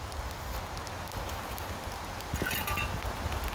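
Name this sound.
crucible tongs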